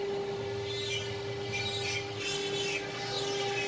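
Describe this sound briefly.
CNC router spindle running under load at a steady high pitch while the bit engraves a pattern into a board. The cutting noise swells and fades as the head moves.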